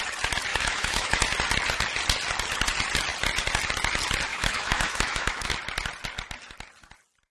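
Audience applauding in an auditorium: many hands clapping in a dense patter that fades away about six and a half seconds in.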